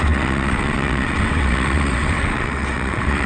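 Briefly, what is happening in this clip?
Wind rushing over a helmet-camera microphone in paraglider flight.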